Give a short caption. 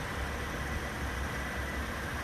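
Chevrolet Traverse's V6 engine idling steadily, heard with the hood open.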